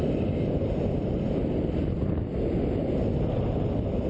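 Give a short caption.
Airflow buffeting the camera microphone of a paraglider in flight: a loud, steady low rushing.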